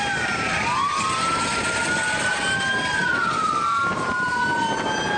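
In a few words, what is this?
police siren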